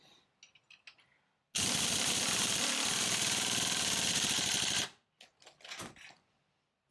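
Pneumatic impact wrench (air gun) hammering on a nut in one continuous burst of about three seconds, starting about one and a half seconds in and stopping suddenly. It is followed by a few light clinks and knocks.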